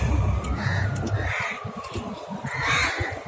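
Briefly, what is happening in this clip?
Crows cawing, several short faint calls.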